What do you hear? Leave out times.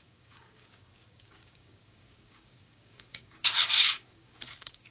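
Soft rustling and handling sounds of hands working preserved roses and tulle lace.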